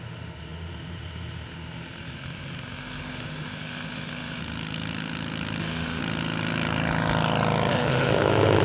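Hummel Bird ultralight's half-Volkswagen two-cylinder engine and propeller running at takeoff power, growing steadily louder as the plane rolls toward the microphone and lifts off. Its pitch rises a little in the last few seconds.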